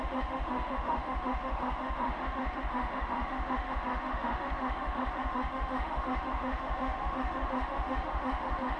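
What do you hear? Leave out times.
1985 Mazda RX-7's fuel-injected 13B rotary engine being cranked over by the starter with the gas pedal floored and the injector connector pulled, to clear a flooded engine.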